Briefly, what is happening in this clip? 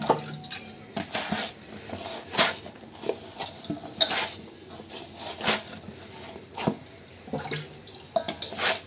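Hot rice-flour dough being kneaded by wet hands in a steel bowl: irregular wet slaps and squelches as the dough is pressed and pushed against the bowl.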